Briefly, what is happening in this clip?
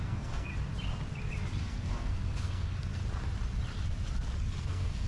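Wind buffeting the camera microphone as a steady low rumble, with a few faint bird chirps above it.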